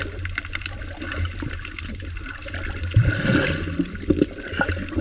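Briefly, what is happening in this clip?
Muffled water noise picked up by a camera held underwater: irregular gurgling and sloshing with bubbly surges, a few of them louder.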